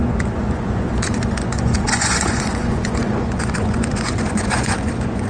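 Dry rub shaken from a plastic shaker bottle, faint pattering and rattling onto raw chicken in a foil pan, with a louder burst of shaking about two seconds in.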